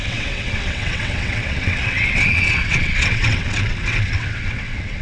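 Expedition Everest roller coaster train rumbling along its track, with wind rushing over the camera microphone and a brief spell of rattling about two and a half seconds in.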